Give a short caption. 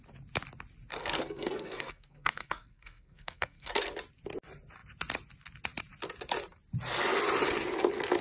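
Thin dry soap plates snapped and crumbled between the fingers: a dense, irregular run of crisp cracks and crunches.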